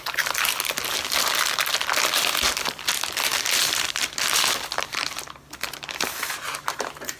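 Clear plastic bags crinkling and crackling as they are handled and opened, in quick irregular crackles with a short lull about five and a half seconds in.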